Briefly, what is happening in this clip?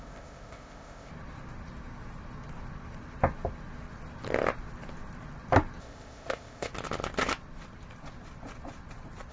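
Tarot cards being handled and shuffled.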